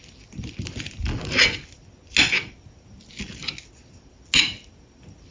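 A metal fork scraping and clinking on a china plate while cutting into a beef patty and scooping rice, with a few soft scrapes and two sharp clinks, about two and four seconds in.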